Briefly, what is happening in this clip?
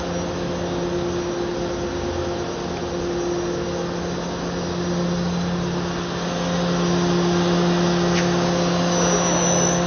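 KURAKI KBT-11WA CNC horizontal boring mill running.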